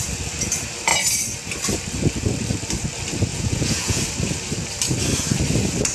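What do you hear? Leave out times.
A long steel spatula stirring and scraping a ground paste frying in ghee and mustard oil in an iron kadhai. It makes repeated metal-on-metal clinks and scrapes against the pan over a continuous sizzle, with a steady low rumble underneath.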